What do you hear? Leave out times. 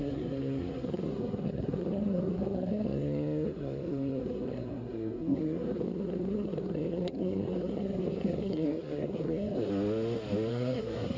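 Gas Gas 300 two-stroke dirt bike engine under way, its revs rising and falling again and again as the throttle is worked and the gears change, with a few short stretches held at steady revs.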